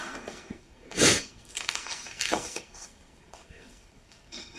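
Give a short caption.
Paper rustling as the pages of a large book are handled and turned: a few soft swishes.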